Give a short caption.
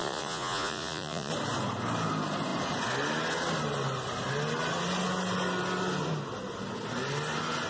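Vintage Ski-Doo Elite twin-track snowmobile with a Ski-Doo Formula 700 two-stroke engine driving by, the engine revving up and easing off several times as the throttle is worked.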